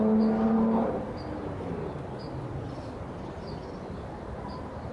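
A vehicle engine's drone steps up in pitch, holds for about a second and a half, then fades away. Throughout, a small bird repeats a short, high chirp about every half second.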